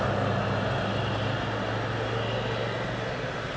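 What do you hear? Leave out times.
Dash 8 Q400's twin PW150A turboprop engines and six-blade propellers running as the airliner rolls out on the runway after landing: a steady propeller drone with a low hum.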